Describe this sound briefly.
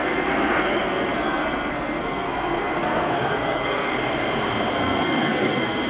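F-15E Strike Eagle's twin Pratt & Whitney F100 turbofans on full afterburner for takeoff.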